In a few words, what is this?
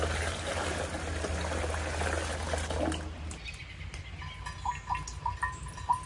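water dripping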